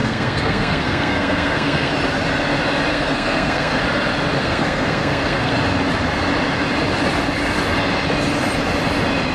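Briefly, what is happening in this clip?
A freight train rolling past at a steady speed: continuous, even wheel-on-rail noise from the passing cars.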